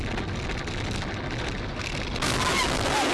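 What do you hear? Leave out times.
Heavy vehicle and road noise, strongest in the low range.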